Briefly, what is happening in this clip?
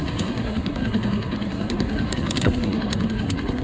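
Small outboard motor on a skiff idling with a steady low hum.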